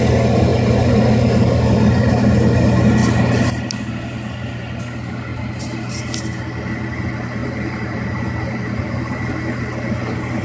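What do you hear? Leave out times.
Steady low mechanical hum.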